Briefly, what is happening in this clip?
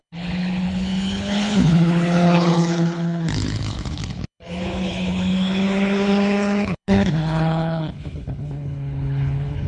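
Rally cars' engines driven hard on a tarmac stage, revs rising and dropping through gear changes as each car passes. The sound cuts off abruptly several times, one pass giving way to the next.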